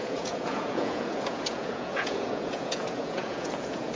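Mess-hall din of many people murmuring, with scattered sharp clinks of metal spoons against metal trays and cups.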